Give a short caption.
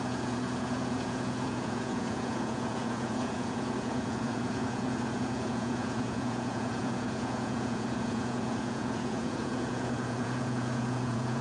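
24-inch atta chakki (stone flour mill) driven by a 10 hp electric motor, running steadily.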